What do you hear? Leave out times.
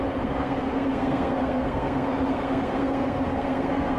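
Running noise inside a JR East E217 series motor car: the Mitsubishi GTO-inverter-driven MT73 traction motors hum at a steady pitch over the rumble of wheels on rail.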